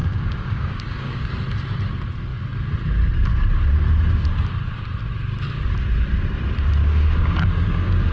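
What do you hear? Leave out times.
Snowmobile engine running steadily under way, heard from on the sled.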